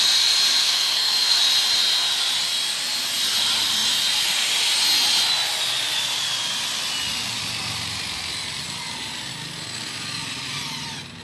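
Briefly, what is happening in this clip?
Electric rotary car polisher running with a steady high whine as it buffs compound into the paint of a car door.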